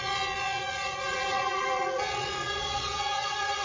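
Train's air horn sounding one long blast of several notes at once, starting abruptly; its chord shifts slightly about two seconds in.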